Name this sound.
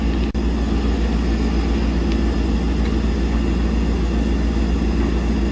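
hum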